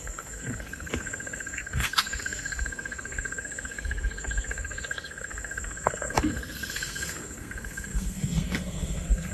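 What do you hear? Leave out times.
Outdoor ambience of insects and birds.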